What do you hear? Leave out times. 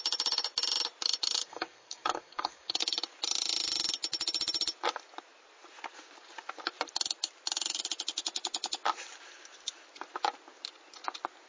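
Brisk, rapid scraping strokes in two bursts against the metal of a restored hand drill.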